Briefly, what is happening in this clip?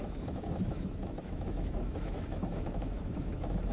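Car driving, heard from inside the cabin: steady engine and road rumble.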